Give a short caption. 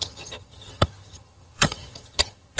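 Large curved chopping knife striking and splitting a wooden branch.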